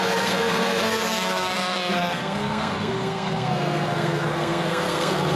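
U-car class race cars running at speed on a dirt oval, engines at high revs. The sound swells as cars pass close, loudest about a second in and again near the end.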